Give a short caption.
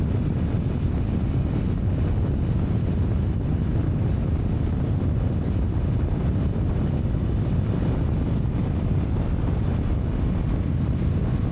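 Motorcycle riding steadily along a road, its engine and tyres blended into a loud, even rumble with wind buffeting the microphone.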